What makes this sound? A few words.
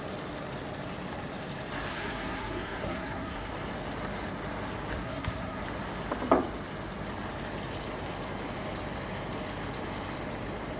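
frying pan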